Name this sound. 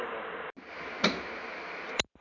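pistol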